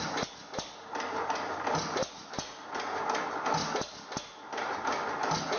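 1914 Economy Model D hit-and-miss gas engine running on its first start-up, with a regular beat of sharp knocks and clatter and the loudness pulsing about once a second.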